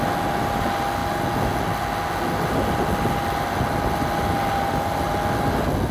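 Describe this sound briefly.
John Deere 5065E tractor's three-cylinder diesel engine running.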